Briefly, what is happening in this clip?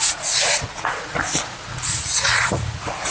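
Stiff paper mount sheets being lifted, slid and laid down one after another: faint short rustles and swishes with soft taps.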